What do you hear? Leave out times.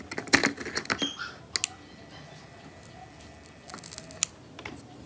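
Clicking and rattling of small hard plastic and metal parts being handled: a toy RC car's plastic chassis, small DC motors and loose screws. Sharp clicks are scattered throughout.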